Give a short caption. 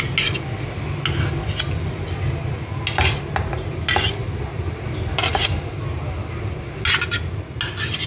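Knife clinking and scraping against bowls as cut jelly cubes are pushed out into a glass trifle dish: irregular sharp clinks, several in quick succession at times.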